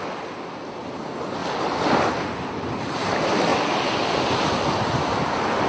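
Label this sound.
water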